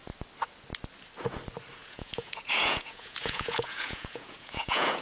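A person breathing hard in short, hissing breaths about once a second, with many sharp clicks and snaps of rapeseed stalks brushing and breaking against the paramotor harness and camera.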